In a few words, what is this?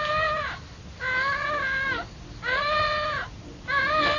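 puppy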